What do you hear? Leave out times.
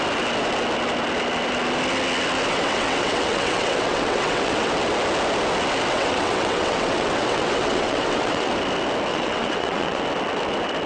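Wind rushing over the microphone and road noise on a BMW R 1200 GS Adventure riding at speed, with the flat-twin engine underneath, rising in pitch several times as it accelerates.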